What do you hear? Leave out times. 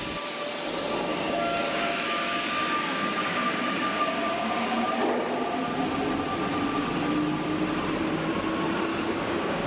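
Santiago Metro Line 5 rubber-tyred train moving through an underground station. There is a steady running noise, and the electric traction motors whine, the main tone rising slowly in pitch as the train gathers speed.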